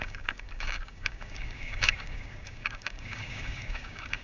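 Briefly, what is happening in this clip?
Wind and motion noise from gliding downhill over fresh powder snow, a steady low rumble on the microphone, with many irregular sharp clicks and crackles on top.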